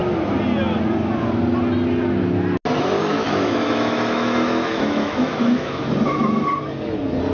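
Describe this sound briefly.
Drag cars at the strip.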